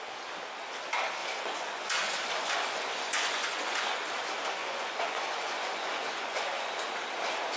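JR 311-series electric train standing at the platform with its pantograph just raised and its equipment powered up: a steady hiss with irregular sharp clicks and clacks, the loudest about a second and a half and two seconds in.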